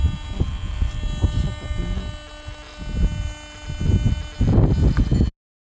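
A steady buzzing hum made of many fixed tones, with irregular low rumbling gusts of wind on the microphone, cutting off suddenly near the end.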